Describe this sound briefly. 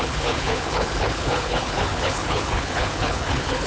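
Steam tank locomotive No. 6 Renshaw working a goods train.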